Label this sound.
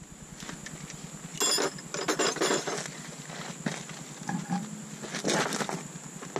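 impact wrench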